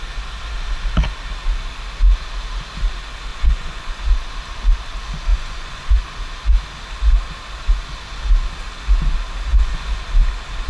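Dull low thuds of footsteps on stones, about one every half second to second, jolting the camera as the wearer walks. A faint steady hiss of river rapids lies underneath, and a sharper knock comes about a second in.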